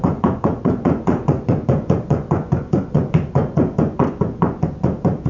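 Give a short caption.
A raw chicken breast under plastic wrap being pounded flat on a wooden cutting board.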